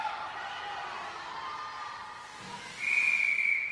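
Referee's whistle blown once near the end, a single steady shrill blast about a second long, the signal that stops play after the goalie covers the puck. Before it, raised voices carry across the arena.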